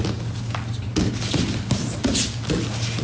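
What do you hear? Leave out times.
Bare feet stepping, kicking and dropping onto foam martial-arts mats as two children shadow a punch-and-kick combination ending in a takedown shot.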